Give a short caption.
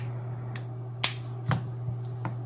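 Sharp clicks from a small object being worked in the hands.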